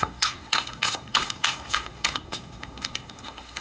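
An irregular run of light, sharp clicks, about four a second, fading after about two and a half seconds.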